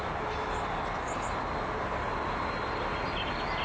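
Distant Pacific National BL and G class diesel locomotives running at low throttle as they move slowly along the siding: a steady, even rumble. Short bird chirps come about a second in and again near the end.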